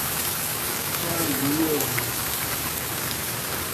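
Heavy rain pouring down onto paving and parked cars: a steady, even hiss.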